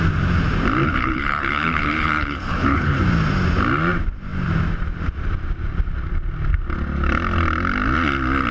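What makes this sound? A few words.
dirt bike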